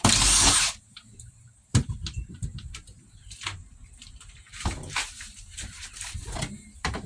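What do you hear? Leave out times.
Cordless drill-driver backing out the screws that hold a solar power board to a wall.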